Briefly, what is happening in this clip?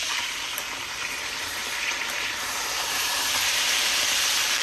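Food sizzling as it fries in a pan, with a spatula stirring and scraping now and then.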